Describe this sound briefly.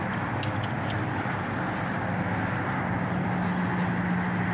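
Steady road traffic noise.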